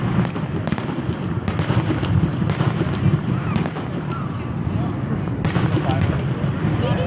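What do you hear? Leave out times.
Aerial fireworks bursting: an irregular string of sharp bangs and crackles, several close together at times, over the low murmur of a crowd.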